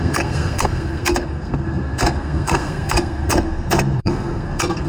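A hammer striking metal in a steady rhythm, about two sharp ringing blows a second.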